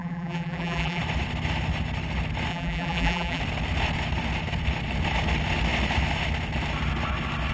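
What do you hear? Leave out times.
A motorcycle engine running steadily at road speed, heard from on the bike, with wind rushing past.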